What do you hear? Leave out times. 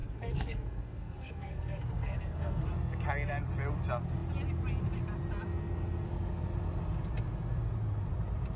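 Suzuki Carry kei pickup's small engine running under way, with road noise heard inside the cab.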